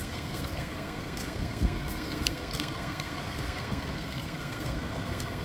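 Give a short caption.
Sea surf breaking over shoreline rocks: a steady low rumble and wash of waves.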